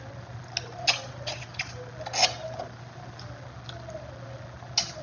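Close-up mouth sounds of eating braised oxtail by hand: scattered wet lip smacks and chewing clicks as meat is sucked and gnawed off the bone, about half a dozen sharp smacks over a few seconds.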